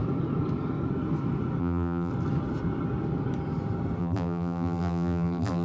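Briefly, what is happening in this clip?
Pit Boss Titan pellet grill open, its fan running in a steady rumble with a faint whine.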